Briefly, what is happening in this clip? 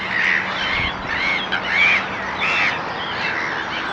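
Lakeside chorus of birds calling, many short harsh calls repeated almost without pause.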